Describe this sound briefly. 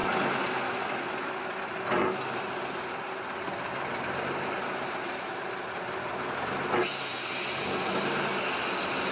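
Tatra 813 6x6 trial truck's diesel engine running and pulling at low speed through mud. Short air hisses come a few times.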